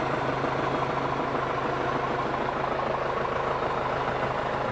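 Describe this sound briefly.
John Deere 6410 tractor's four-cylinder turbo diesel engine running steadily at idle.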